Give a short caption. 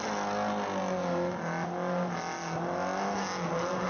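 Classic BMW 02-series four-cylinder engine revving up and easing off again and again as the car is driven hard around a tight cone course.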